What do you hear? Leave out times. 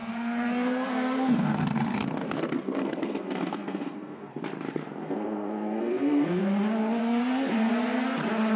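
Ford Puma Rally1 rally car's turbocharged 1.6-litre four-cylinder engine accelerating hard through the gears, the pitch climbing and dropping back at each upshift.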